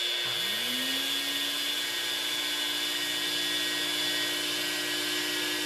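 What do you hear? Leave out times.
Two Nutribullet blenders milling raw flaxseed dry.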